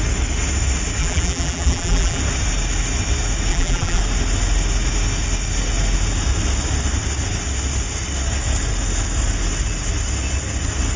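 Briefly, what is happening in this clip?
Butler Newall CNC cylindrical strut grinder running, its wheel grinding a long metal shaft under flowing coolant: a steady hiss over a low machine hum.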